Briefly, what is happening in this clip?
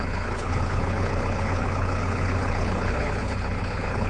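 Heavy diesel engine of construction machinery running continuously, revving up and settling back several times as it works.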